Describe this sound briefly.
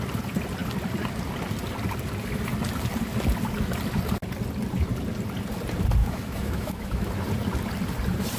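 Burgers frying in butter in a pan over a wood fire: a steady sizzle with the fire crackling beneath, and a few low bumps.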